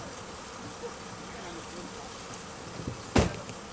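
Outdoor ambience with a steady low hum or buzz and a few dull knocks, the loudest about three and a half seconds in.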